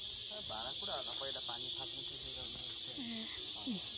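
A steady, high-pitched drone of insects, with faint distant voices in the first half.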